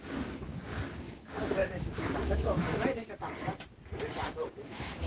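A cow being milked by hand: short, repeated squirts of milk hitting milk already in a metal pail, with faint voices behind.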